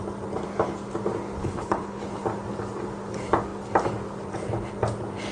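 A small screw being driven by hand with a screwdriver into a brass flagpole collar: a string of faint, irregular clicks as the screwdriver turns and is re-gripped, over a steady low hum.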